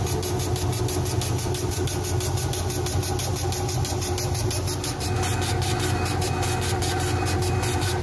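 Engraving machine running while it engraves a logo into a wooden board: a steady low hum with a fast, even pulsing over it.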